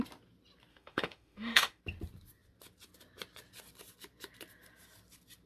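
A few sharp clicks and knocks as the lid of a Distress Ink pad is taken off, the loudest about two seconds in, followed by a run of light, quick taps and scuffs as an ink blending tool is dabbed on the ink pad and the edges of a paper strip.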